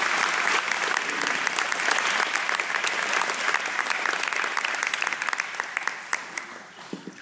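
Church congregation applauding, with sharp, close claps standing out over the general clapping; the applause fades away over the last couple of seconds.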